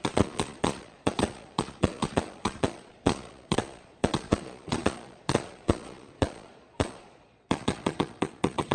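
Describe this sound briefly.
A 267-shot "Nuclear Man" consumer firework cake firing shot after shot.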